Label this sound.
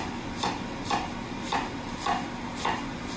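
knife chopping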